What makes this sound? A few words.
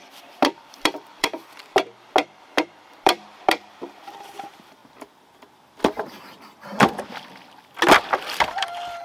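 machete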